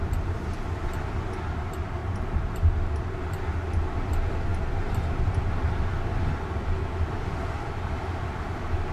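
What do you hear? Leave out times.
Steady deep road and tyre rumble heard inside the cabin of a moving Jaguar I-Pace electric car.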